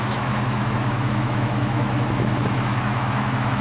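The 5.3-litre V8 of a 2005 Chevy Silverado 1500 idling steadily, heard close at the tailpipe of its dual exhaust, an even low hum.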